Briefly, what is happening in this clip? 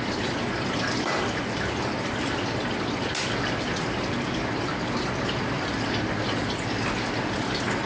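Coolant trickling and dripping steadily into a machining tub.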